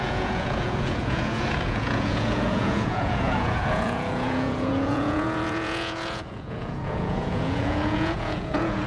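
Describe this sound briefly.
Car engine revving hard during a drift, its pitch climbing and falling again and again, with tyres spinning and squealing on the tarmac.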